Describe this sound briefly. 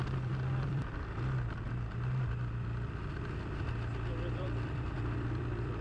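Motorcycle engine running steadily under way on a dirt road.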